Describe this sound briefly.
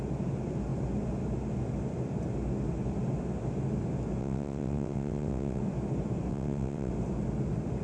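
Steady cabin noise of an airliner in flight: engines and rushing air as a constant low rumble, during the climb after takeoff.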